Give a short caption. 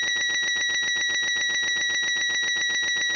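A boy's high-pitched squeal, stretched into a single unbroken tone that holds one steady pitch with overtones and never changes in pitch or loudness.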